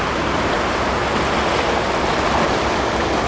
Siziwan, Gushan District, Kaohsiung - the waves
Sound of the waves, Beach
Zoom H2n MS+XY